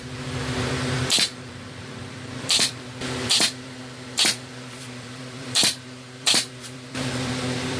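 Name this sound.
nail gun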